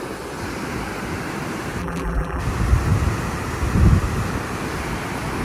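Steady rushing of whitewater rapids in a flood-swollen river, raging after heavy rains. Wind buffets the microphone with low rumbles about two and a half and three and a half seconds in.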